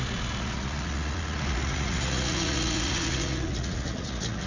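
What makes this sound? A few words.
tractor engine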